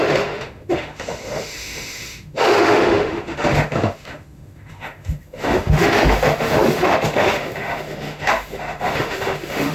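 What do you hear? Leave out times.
A Folat latex balloon being blown up by mouth.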